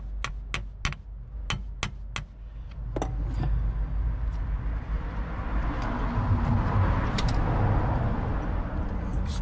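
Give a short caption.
Sharp metallic clicks and clinks of a VW Golf MK4 rear brake caliper and its new pads being handled and worked back into place.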